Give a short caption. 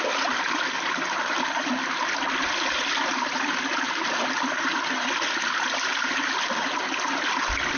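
Shallow rocky forest stream running with a steady rush of water.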